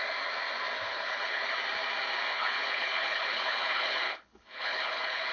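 Loud steady hiss of radio static from a portable radio used as a spirit box, cutting out for a moment about four seconds in.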